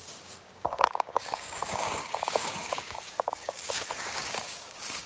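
Irregular sharp clicks and knocks of hard plastic being handled, a dense run starting about a second in and thinning out near the end.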